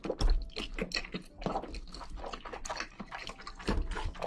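Close-miked wet chewing of a mouthful of canned luncheon meat: a quick, irregular run of moist clicks, smacks and squishes from the mouth.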